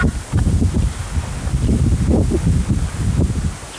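Low, irregular rumbling and buffeting noise on a home camcorder's built-in microphone, of the kind caused by wind or by handling the camera.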